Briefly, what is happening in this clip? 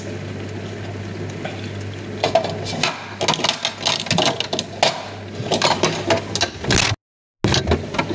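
Glass jars and bottles clinking and knocking on a refrigerator door shelf as items are handled, over the steady low hum of the fridge.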